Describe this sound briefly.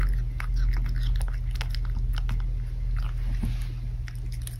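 Cat eating from a ceramic dish: many small, quick chewing clicks and crunches.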